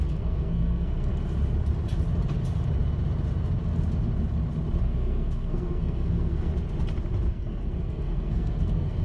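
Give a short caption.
Mitsubishi Fuso Aero Star city bus (KL-MP35JM) on the move, its diesel engine running steadily under way, with a few short clicks and rattles from the body.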